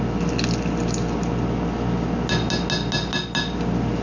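A measuring teaspoon tapped quickly against the rim of the mixing bowl, about seven sharp clinks in just over a second about halfway through, over a steady low hum.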